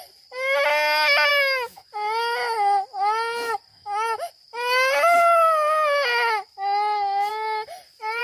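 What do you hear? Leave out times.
High-pitched crying.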